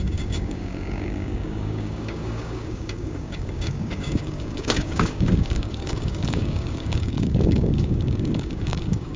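Wind rumbling over the microphone of a moving two-wheeler, with scattered clicks and rattles from the ride over the road. The clicks cluster about halfway through, and the rumble swells for a moment near the end.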